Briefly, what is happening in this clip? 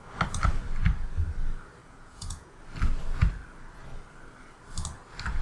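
Computer mouse clicking.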